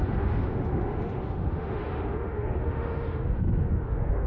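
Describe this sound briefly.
A steady engine drone, its tone a stack of even overtones, over a low uneven rumble of wind on the microphone.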